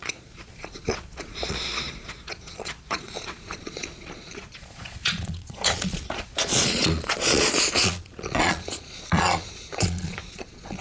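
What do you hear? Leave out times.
Close-miked chewing of a mouthful of steak burrito filling with rice and lettuce, a steady run of short clicks and crunches.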